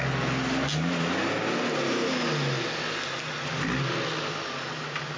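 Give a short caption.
Toyota Land Cruiser 70's engine revving up and down over and over as it is driven through a mud hole, its pitch rising and falling in repeated surges.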